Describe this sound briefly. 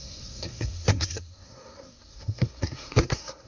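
Pneumatic framing nailer firing nails through new plywood roof decking.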